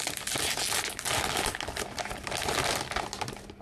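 Crinkling and crackling of a plastic potato-chip bag as it is pulled open and handled, dying away near the end.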